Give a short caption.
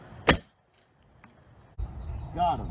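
A .22 calibre break-barrel air rifle fires.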